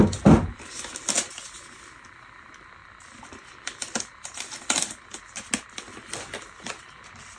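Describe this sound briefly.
Tape being torn and pressed down by hand: scattered clicks, taps and rustles.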